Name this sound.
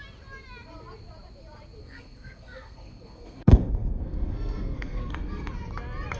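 impact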